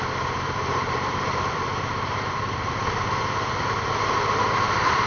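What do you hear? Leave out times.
A vehicle's engine running steadily.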